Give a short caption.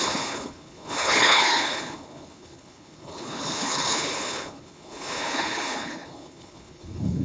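A woman breathing slowly and deeply.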